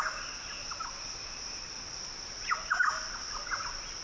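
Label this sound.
bird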